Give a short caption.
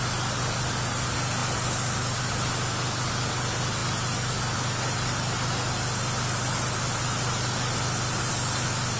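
Hobby airbrush spray gun hissing steadily as it sprays a very thin coat of Mirror in a Can silvering paint, with a steady low hum from the small airbrush compressor underneath.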